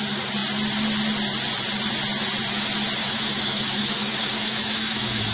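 Pickup truck engine running with its tailpipe plugged by a tennis ball and rag: a loud, steady hiss of exhaust forcing its way past the plug, water spitting out with it, over a steady engine hum.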